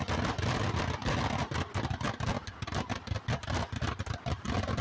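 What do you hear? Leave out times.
Eedu vedi fireworks barrage.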